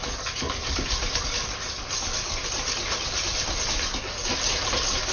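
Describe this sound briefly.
Wire balloon whisk beating eggs and brown sugar in a stainless steel bowl: fast, steady strokes with the wires ticking and scraping against the metal.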